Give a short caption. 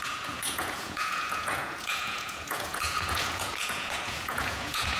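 Table tennis ball clicking off the table and the bats in a rally: a fast run of sharp, light clicks, some with a short bright ring.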